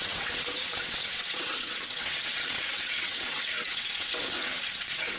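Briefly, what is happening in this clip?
Eggs sizzling and bubbling in a hot steel pan as they are scrambled, with a spatula scraping and ticking against the metal.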